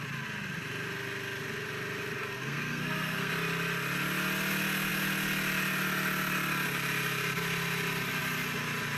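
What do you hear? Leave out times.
Polaris RZR side-by-side engine running under throttle while driving over sand, its revs rising and falling.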